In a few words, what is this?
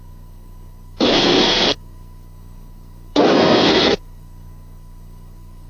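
radio static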